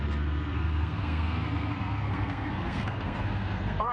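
Diesel engine of a cement mixer truck running as it drives past, a steady low rumble over road traffic noise.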